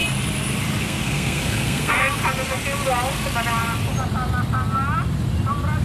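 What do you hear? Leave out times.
Steady low rumble of dense, slow road traffic: motorcycle and car engines idling and creeping through a checkpoint queue.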